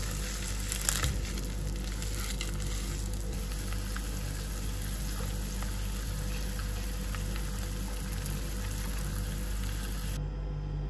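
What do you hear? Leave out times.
Salmon fillets sizzling steadily as they fry in oil in a non-stick frying pan.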